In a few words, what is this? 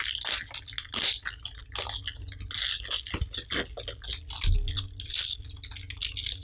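plastic bag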